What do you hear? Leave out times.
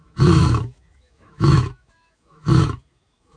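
Male lion roaring.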